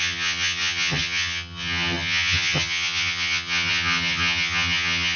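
Hand sanding a wooden cutting board with a folded square of 120-grit sandpaper, in quick back-and-forth strokes, to smooth out the scratches left by 80 grit. There is a brief pause about one and a half seconds in. A steady low hum runs underneath.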